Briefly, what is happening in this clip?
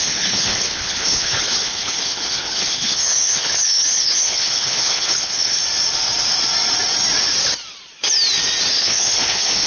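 Wooden knocks and clacks as pine hexagon boxes are shifted and set against each other.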